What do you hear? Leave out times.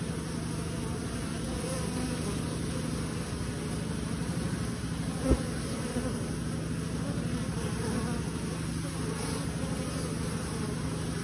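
Honeybees buzzing in a steady low hum.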